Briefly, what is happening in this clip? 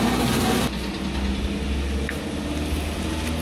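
Wind rumbling on the microphone.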